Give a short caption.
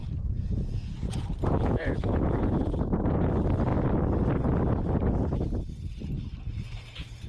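Wind buffeting the microphone on open water.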